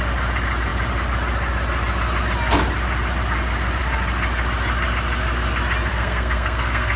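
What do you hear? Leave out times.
Ice cream truck's engine idling steadily at close range.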